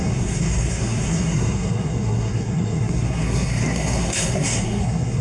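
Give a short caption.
Road noise inside a moving car's cabin: a steady low rumble of engine and tyres.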